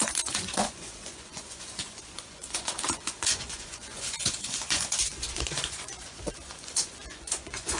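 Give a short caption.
Footsteps on a floor of dry straw and scattered debris in a wooden shed: faint, irregular crackles and rustles.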